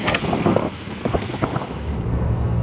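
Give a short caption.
A 2012 Bentley Continental GT's soft-closing door being swung toward shut, with rustling and light knocks.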